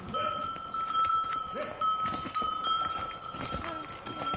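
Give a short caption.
Livestock bells on a moving caravan of pack camels ringing steadily, with scattered animal calls and clatter.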